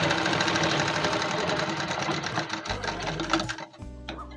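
Treadle-powered sewing machine stitching through cloth: a rapid, even run of needle strokes that stops near the end.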